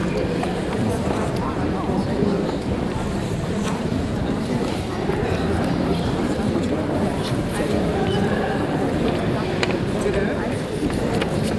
Düsseldorf, theatre, small house - düsseldorf, theatre, small house
Inside the small house of the Düseldorf Schauspielhaus theatre. The sound of the audience waiting for the play to begin. At the end the sound of the third theatre gong and the closing of the doors.
soundmap nrw - social ambiences and topographic field recordings